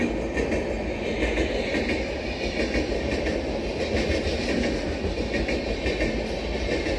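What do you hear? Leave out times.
An Indian express train running through the station at speed, its wheels clattering loudly on the rails.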